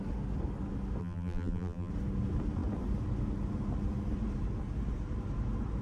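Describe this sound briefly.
Car driving at cruising speed: a steady engine drone mixed with road noise, its pitch stepping and gliding slowly now and then as the revs change.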